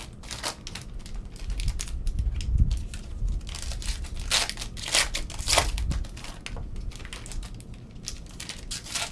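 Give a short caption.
Panini Contenders basketball card packs being ripped open by hand: irregular crinkling and tearing of the pack wrappers, with cards handled in between.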